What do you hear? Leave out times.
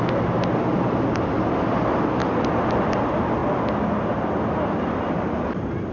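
Busy street ambience: steady traffic noise mixed with crowd chatter.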